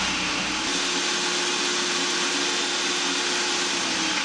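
Electric food processor running with its grating disc, shredding potatoes and onion pushed down the feed chute. A steady motor whine and grinding noise, whose pitch sags briefly a few times as the load comes on.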